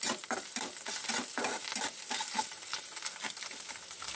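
Boiled, mashed pumpkin frying in ghee in a kadhai, with a steady sizzle and the spatula scraping and knocking against the pan a few times a second as it is stirred. The sizzle is the pumpkin's leftover water cooking off; it is fried until this sound dies down and the pumpkin turns reddish.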